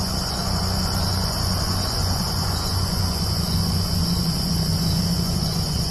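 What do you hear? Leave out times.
Evening chorus of crickets: a steady high-pitched trill without a break.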